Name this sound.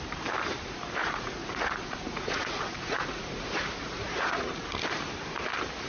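footsteps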